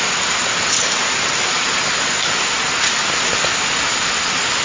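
A steady, faint hiss with a few soft clicks.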